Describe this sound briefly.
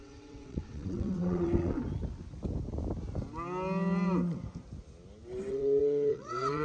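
A herd of beef cattle mooing in pasture: about six long, low moos from several animals, one after another and sometimes overlapping.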